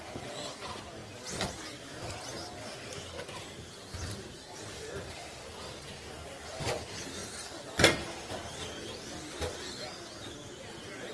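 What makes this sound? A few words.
RC truck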